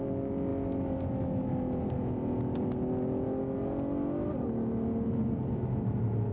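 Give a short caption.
Ferrari FF's V12 engine, heard first as the car passes with the pitch falling away.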